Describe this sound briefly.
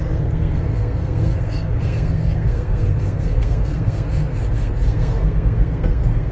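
Chef's knife scoring a whole golden snapper through its scaly skin.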